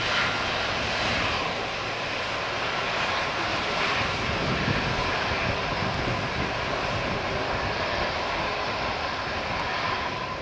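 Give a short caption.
Boeing 777 jet engines.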